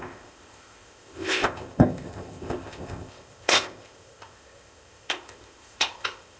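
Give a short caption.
A string of separate knocks and clunks from a top-loading washer and dryer being handled while laundry is moved: lid and door thumps, with a few sharper clicks in the later part.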